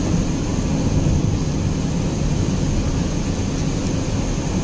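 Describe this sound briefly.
Steady low road and engine noise heard from inside a car cruising on a highway.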